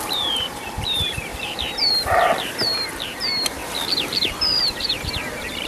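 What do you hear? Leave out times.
Roe deer buck barking.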